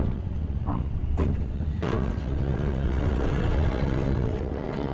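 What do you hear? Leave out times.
Pickup truck's engine running as it plows a snowy driveway with a Boss DXT V-plow, the steel blade scraping and clanking over the pavement. Repeated knocks through the run.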